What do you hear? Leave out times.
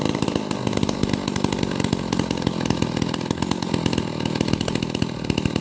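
STIHL two-stroke chainsaw engine running steadily at idle with a fast, even firing rhythm, warming up before cutting.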